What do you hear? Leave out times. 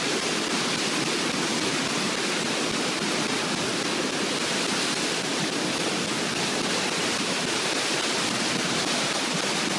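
Floodwater pouring through an open dam gate and churning below it: a steady rush of white water.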